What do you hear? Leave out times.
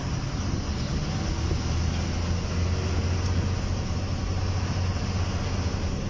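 Bus engine and road noise heard from inside the moving bus: a continuous low drone with rumble and wind noise.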